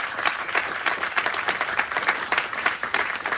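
Audience applauding: many people clapping steadily together at the end of a talk.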